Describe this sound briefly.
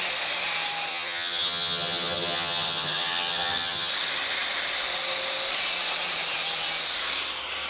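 Angle grinder with a cutting wheel cutting back the plastic ribs of a riser around a drilled hole: a loud, steady grinding run.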